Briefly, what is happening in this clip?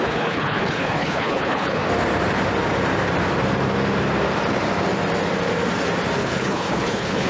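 Diesel engines and hydraulics of two tracked excavators, a CAT 329E and a Hitachi Zaxis 250LCN, running steadily under load while their buckets scoop and drop gravel.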